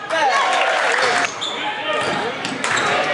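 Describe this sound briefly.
Live sound of a basketball game in a reverberant gymnasium: many spectators' voices and shouts mixed with a basketball bouncing on the hardwood floor. The sound changes abruptly a few times where the footage is cut.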